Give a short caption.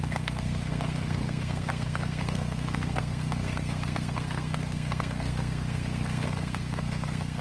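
Steady rain falling, heard as an even hiss of fine drops, over a steady low hum.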